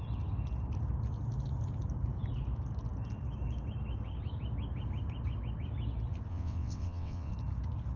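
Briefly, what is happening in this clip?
Asian small-clawed otter chewing chicken breast with a steady stream of wet smacking clicks, broken several times by short runs of rapid high chirps, over a steady low rumble.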